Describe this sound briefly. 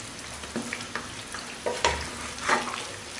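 Wooden spatula stirring and scraping mutton curry in an oiled non-stick pan.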